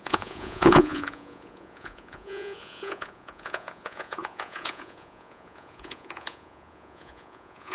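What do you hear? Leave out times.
Microphone handling noise: scattered clicks, knocks and rattles as a microphone is handled and reconnected.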